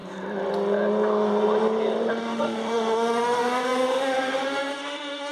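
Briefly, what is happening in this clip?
Road-racing motorcycles accelerating hard out of a bend one after another, each engine revving up and rising in pitch through the gears.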